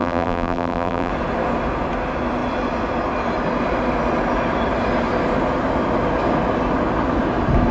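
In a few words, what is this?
freight train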